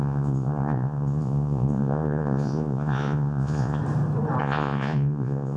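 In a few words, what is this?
voices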